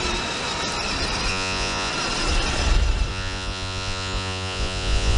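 Children's battery-powered ride-on toys driving over brick paving: hard plastic wheels rattling on the pavers along with the running of their small electric drive motors. A deeper rumble comes in about halfway through.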